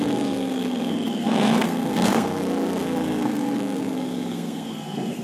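Mercedes-Benz G-Class petrol V8 through its stock, unmodified exhaust, revs slowly falling after a light blip of the throttle. A short sharper rise comes about one and a half seconds in, then the engine note sinks and fades toward idle.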